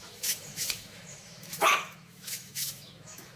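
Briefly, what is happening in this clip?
Pomeranian barking.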